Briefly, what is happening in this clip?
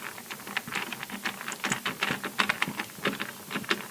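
Hand screwdriver driving a screw up into an aluminium handle bracket on a sliding shower door.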